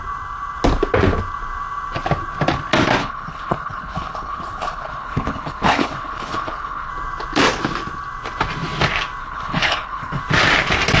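Clear plastic tackle boxes clacking and knocking as they are pulled from cabinet shelves and handled, a string of irregular knocks, the sharpest about a third of the way in and a cluster near the end.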